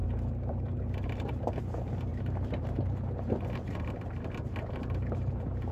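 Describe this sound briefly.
Chevy Blazer driving over a gravel riverbed: a steady low engine drone under a wash of tyre and road noise.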